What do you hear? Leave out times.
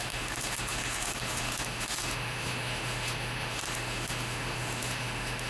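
Light crinkling and small sharp ticks of clear cellophane sleeves and paper sticker cards being handled as stickers are slipped into the bags, over a steady low hum.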